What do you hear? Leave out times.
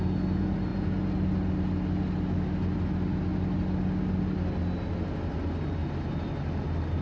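Terex mobile crane's diesel engine running steadily while the crane hoists its own counterweight slabs.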